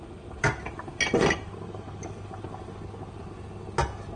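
Ceramic mugs clinking and knocking as they are set into a stainless steel saucepan: one knock a little over half a second in, two close together around a second and a half, and one more near the end.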